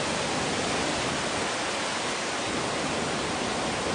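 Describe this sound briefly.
Aubrey Falls on the Mississagi River: a large waterfall's steady rush of falling, churning water.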